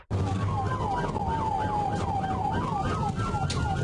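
A short whoosh, then a police car siren heard over steady engine and road rumble. One tone yelps up and down about three times a second while a second tone wails slowly down and then back up.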